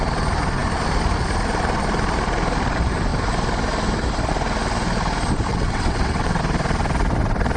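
Helicopter running on the ground at close range, its engine and turning main rotor making a loud, steady noise before lift-off.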